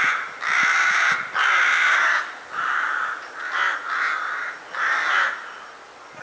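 Rooks cawing: about seven loud caws in quick succession, then fainter calls dying away over the last second or two.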